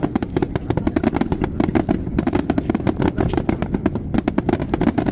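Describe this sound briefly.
Fireworks display.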